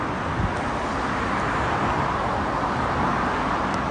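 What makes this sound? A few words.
traffic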